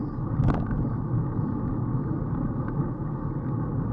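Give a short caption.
Steady rushing wind and road noise from a bicycle ride, with a few sharp clicks scattered through.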